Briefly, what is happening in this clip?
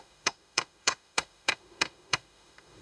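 Small hammer tapping a pin into a wooden rifle stock.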